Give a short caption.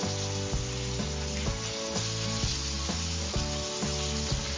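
Minced meat and chopped onions sizzling in hot oil in a metal frying pan while a metal spoon mashes and stirs the meat, with a few sharp clicks of the spoon against the pan.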